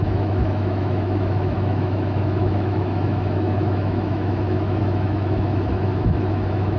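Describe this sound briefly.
Perfect Aire window air conditioner running steadily: a deep hum with fan air noise over it.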